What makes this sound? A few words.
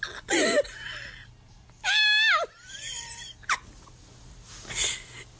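voice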